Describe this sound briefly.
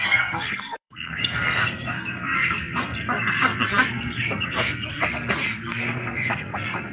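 A farmyard flock of chickens and ducks calling: a steady run of short, quick clucks and chatter.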